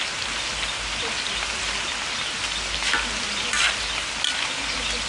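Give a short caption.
Banana slices deep-frying in a wok of hot oil: a steady sizzle, with about six sharp clicks as the slices are stirred with a utensil.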